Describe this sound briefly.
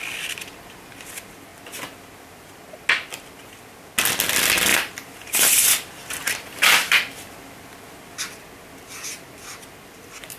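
A deck of Casual V2 paper playing cards being handled and riffle-shuffled.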